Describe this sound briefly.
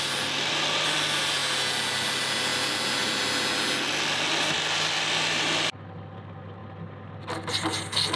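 A handheld rotary sanding disc grinds steadily against a brass handle spinning in a lathe.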